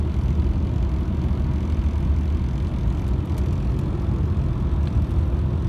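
Steady low rumble of a moving car heard from inside the cabin: engine and tyre road noise while driving.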